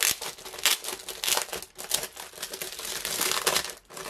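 Clear plastic wrapping crinkling in irregular crackly rustles as hands pull and tear it open from a pad of scrapbook paper.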